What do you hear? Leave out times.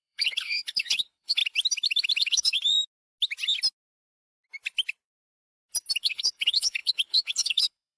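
European goldfinch singing.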